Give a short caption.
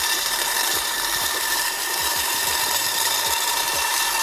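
Small battery-powered DC motor of a cardboard toy road roller running with a steady high whine, with irregular clicking and rattling as its milk-can roller and cardboard wheels roll over concrete.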